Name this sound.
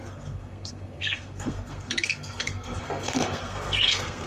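budgerigar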